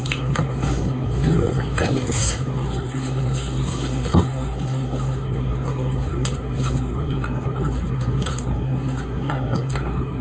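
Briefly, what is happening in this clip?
Silicone spatula stirring very thick cold process soap batter in plastic pour cups.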